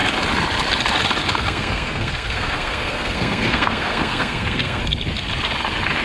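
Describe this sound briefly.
Wind rushing over the microphone while a mountain bike rides a dirt trail, with the rumble of the tyres on the ground and scattered small clicks and rattles.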